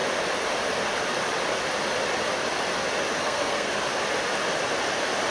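Steady rush of a rocky forest stream tumbling over stones in rapids.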